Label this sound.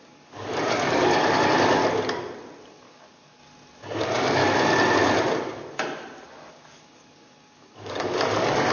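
sewing machine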